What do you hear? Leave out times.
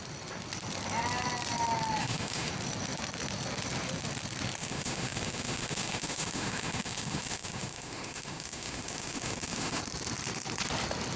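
Continuous fine crackling and rustling of dry leaves and twigs, from a fire burning dry weeds and steps through thick leaf litter, with a few sharper cracks.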